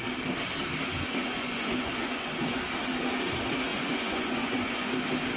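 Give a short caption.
Steady engine drone and road noise of a moving passenger vehicle, heard from inside it, with a constant low hum.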